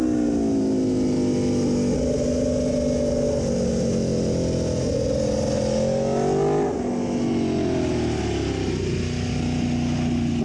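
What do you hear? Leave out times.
Aprilia Tuono V4 1100 Factory's V4 engine heard from on board, its pitch rising and falling again and again as the bike accelerates and slows through a run of corners.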